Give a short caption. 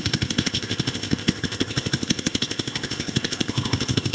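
A small engine running steadily with a rapid, even chugging pulse and a steady hum.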